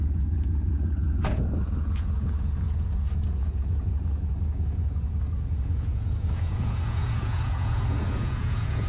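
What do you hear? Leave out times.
1980 Pontiac Trans Am Turbo's turbocharged 4.9-litre V8 idling steadily and sounding pretty good.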